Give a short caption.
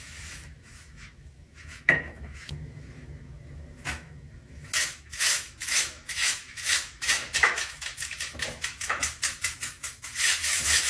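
Hands rubbing and scratching over slicked-back hair close to the microphone.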